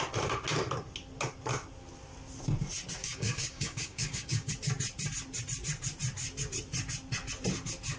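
Felt-tip marker scribbling on paper while colouring in. There are a few separate strokes, then a light knock about two and a half seconds in, then rapid back-and-forth strokes at about six a second.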